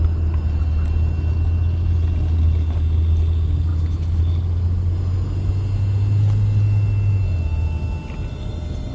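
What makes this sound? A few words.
rumble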